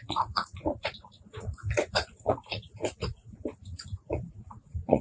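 Close-miked eating sounds of blood cockle meat: wet chewing and lip smacking, a rapid, irregular run of short clicks and squelches.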